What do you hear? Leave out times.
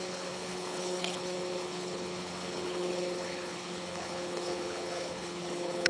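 A steady hum of several held tones, with a few faint clicks.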